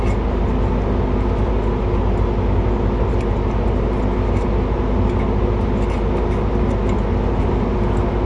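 Steady mechanical hum with faint scattered ticks from gloved hands wiping grease and grime off a brake caliper part with a paper towel.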